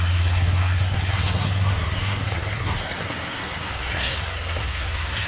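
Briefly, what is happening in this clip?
Shallow stream running over a rocky bed, a steady watery rush.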